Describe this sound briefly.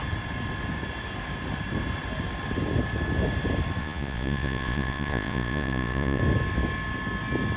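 Steady rumble of running heavy-vehicle engines with a constant high whine above it, and wind buffeting the microphone.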